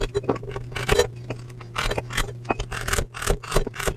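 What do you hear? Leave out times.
Clogger's knife, a long lever blade hooked to a chopping stump, pressed down again and again to slice chunks off a wooden block: a quick run of sharp cutting cracks and scrapes.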